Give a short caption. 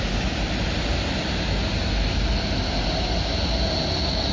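A long multi-section low-floor tram passing close by on a street track.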